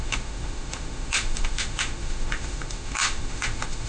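Light, irregular metal clicks and ticks as a mini screwdriver works small screws out of a Shakespeare GX230 spinning reel and the parts are handled, with two sharper clicks about a second and a quarter and about three seconds in.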